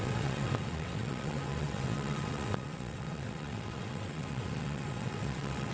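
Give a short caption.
Steady drone of an ATR 72-200's twin Pratt & Whitney PW124B turboprops and propellers heard inside the cabin on approach.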